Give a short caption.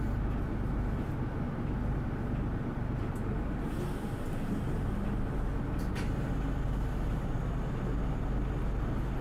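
Nissan Diesel Space Runner RA city bus (PDG-RA273MAN) under way, heard from inside the cabin: a steady diesel engine drone with road noise.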